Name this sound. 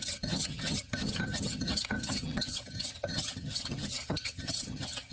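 mortar and pestle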